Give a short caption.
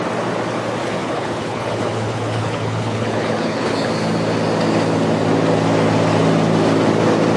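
Outboard motor of a center-console boat running at speed through choppy water, a steady engine drone over rushing water and spray that grows louder as the boat passes.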